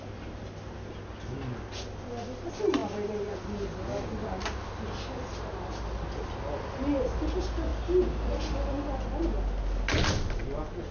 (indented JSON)
{
  "title": "berlin, hermannstr. - waschsalon / laundry",
  "description": "couple arguing, laundry ambience",
  "latitude": "52.47",
  "longitude": "13.43",
  "altitude": "59",
  "timezone": "Europe/Berlin"
}